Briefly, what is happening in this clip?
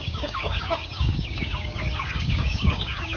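A flock of young chickens peeping and clucking continuously while they feed.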